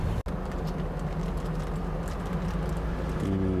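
Steady low rumble of a motor vehicle engine running nearby, with faint rustling clicks. About three and a half seconds in, a louder engine hum with a steady, slightly falling pitch sets in.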